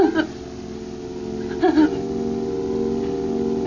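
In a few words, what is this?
person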